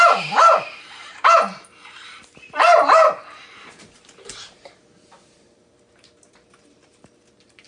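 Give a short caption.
Small Yorkshire terrier barking on the "speak" command for a treat.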